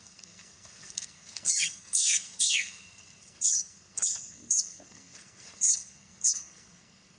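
Baby long-tailed macaque crying out in a string of about eight short, high-pitched squeals, starting about one and a half seconds in.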